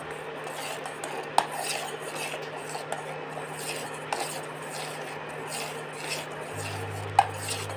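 Metal spoon stirring milk in a stainless-steel pot, scraping and clinking against the sides and bottom, with sharper knocks about one and a half seconds in and near the end. Under it is the low hum of the induction cooktop, which drops out at the start and comes back about six and a half seconds in.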